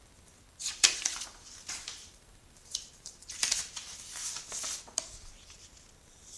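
Sheets of paper rustling and sliding as they are handled. There are a few short rustles, the loudest about half a second in, then a longer stretch of rustling from about three to five seconds in.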